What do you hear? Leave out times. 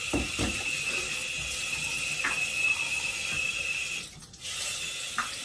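Bathroom sink tap running into the basin.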